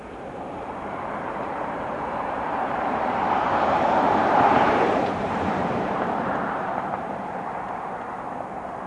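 Embraer Lineage E190 business jet's twin turbofan engines running as it moves along the runway, a steady rushing roar that swells to its loudest about halfway through and then fades.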